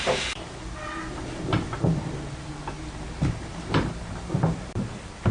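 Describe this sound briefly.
Tap water running into a sink.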